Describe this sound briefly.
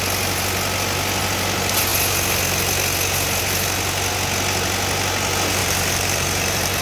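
Tractor engine running steadily under load, driving a threshing machine that is being fed crop sheaves: a continuous low mechanical drone.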